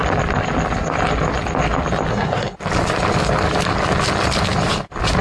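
A pot of octopus boiling with a steady noisy bubbling, over which a dozen or so sharp clicks and taps sound in the first half as chopped onion and garlic are scraped off a wooden cutting board into the pot. The sound cuts out briefly twice in the second half.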